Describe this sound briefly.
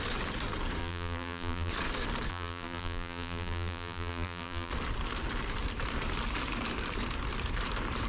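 Wind rushing over the microphone and a downhill mountain bike clattering over rough trail at speed: a steady, loud low rumble with constant rattling.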